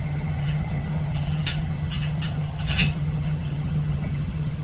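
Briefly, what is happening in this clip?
Diesel multiple unit running, heard from inside the driver's cab: a steady low engine and running drone.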